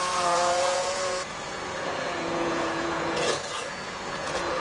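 Electric hand blender whirring as it purées pumpkin soup in a steel pot, its motor pitch dropping and rising as it works through the soup. A short clatter about three and a half seconds in.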